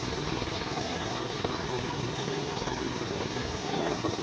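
A motorboat engine running steadily, heard from on board the moving boat.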